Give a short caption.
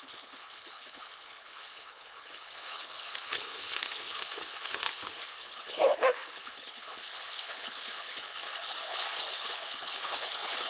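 A pack of dogs splashing and wading through shallow pond water.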